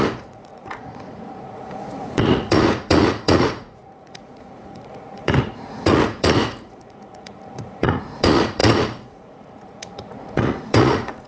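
Copper rivet being domed over on a leather strap: a metal rivet-doming setter held on the rivet and struck repeatedly, in short groups of two to four sharp blows every few seconds, over a steel plate on a stone slab.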